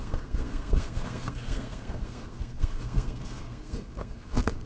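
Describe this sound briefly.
A cloth rag rubbing and wiping over the engraved metal of a firearm, lifting excess paint off with mineral spirits.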